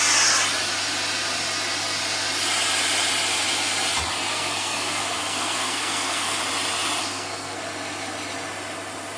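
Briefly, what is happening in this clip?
Vacuum cleaner running, drawing air through its hose and round dusting-brush nozzle as it is worked over a shelf top.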